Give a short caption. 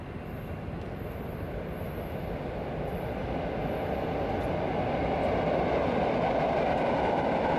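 Two coupled EN57AKM electric multiple units running along a far platform track, with rolling noise and a steady electric motor hum.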